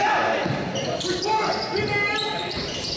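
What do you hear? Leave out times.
Indoor basketball game: the ball bouncing on the court amid players' and onlookers' voices, all echoing in a large gym.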